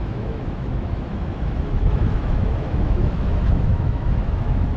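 Busy city street noise: a loud, steady low rumble of traffic mixed with wind buffeting the microphone, growing a little louder about one and a half seconds in.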